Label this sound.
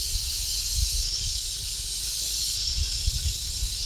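insects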